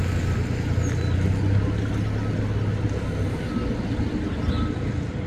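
Steady rush of a flood-swollen, fast-running creek, with a low rumble that eases a little after about three and a half seconds.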